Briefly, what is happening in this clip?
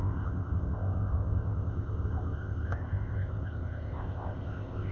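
Birds giving repeated honking calls over a steady low hum.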